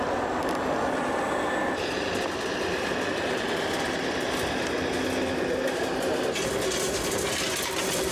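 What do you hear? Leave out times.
Small electric motors and gearboxes of radio-controlled model construction machines and a model tractor whirring as they drive and work.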